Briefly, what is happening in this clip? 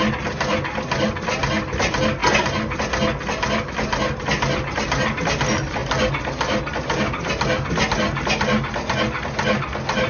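1919 Hornsby 6 hp stationary engine running steadily, its valve gear and firing making an even, rapid clatter over a low hum.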